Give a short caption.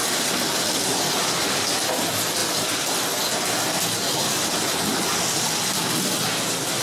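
Slot cars racing on a wooden track: a steady hiss and whir of small electric motors, gears and tyres running on the routed track, with a few faint ticks.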